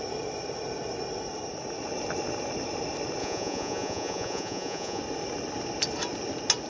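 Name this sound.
boiling liquid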